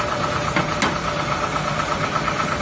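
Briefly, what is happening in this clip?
Kia Bongo 3 truck engine idling steadily with a fast, even ticking, the noise the owner puts down to a valve lifter. A few sharper clicks stand out through it.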